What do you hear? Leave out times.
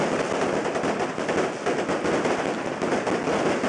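Firecrackers and fireworks of a fire lion going off in a dense, unbroken barrage of rapid bangs and crackles.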